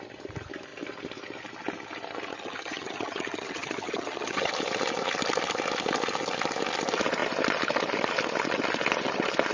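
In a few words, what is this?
water spout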